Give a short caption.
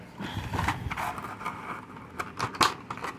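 Action figure packaging being opened by hand: scattered clicks and taps on the cardboard box.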